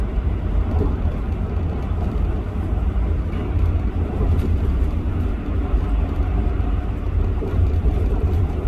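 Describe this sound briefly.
Steady low drone of a bus's engine and tyre noise, heard from inside the cabin while cruising on an expressway, with a faint steady whine above the rumble.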